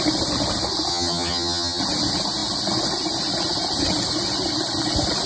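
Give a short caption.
Steady, high-pitched chorus of insects in summer woodland.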